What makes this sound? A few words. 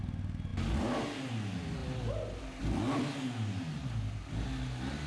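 motorcycle engine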